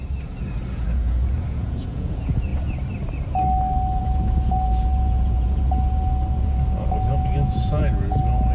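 Car cabin road noise: the low, steady rumble of the car's tyres and engine while driving. About three and a half seconds in, a steady single-pitched tone begins and holds, with a slight break about once a second.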